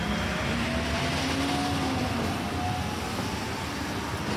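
Iyotetsu 5000-series low-floor tram passing along a street track, its running noise swelling about one to two seconds in and then easing as it moves away. A low motor whine rises slightly in pitch through the passing.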